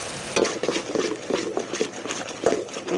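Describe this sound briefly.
A metal ladle stirring and scraping in a large metal pot of water, with repeated clinks against the pot, over stretches of hissing noise.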